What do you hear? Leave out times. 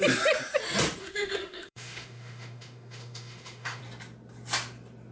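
People laughing and chuckling.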